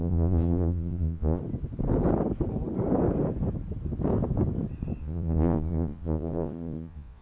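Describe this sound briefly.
Wind buffeting the microphone: an irregular, gusting rumble, loud and heavy in the low end.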